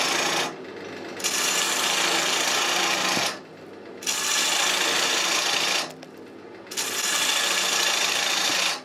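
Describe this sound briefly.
Gouge cutting the face of an oak blank spinning on a wood lathe.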